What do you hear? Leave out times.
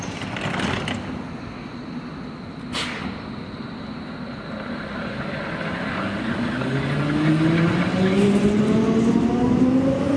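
Hamburg S-Bahn electric train pulling away, its traction motors giving a whine that climbs steadily in pitch as it accelerates past, with wheel clatter over the rails.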